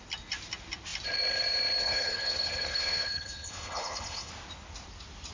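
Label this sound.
alarm clock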